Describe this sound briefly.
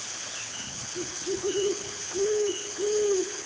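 Owl hooting in three runs of three or four low hoots.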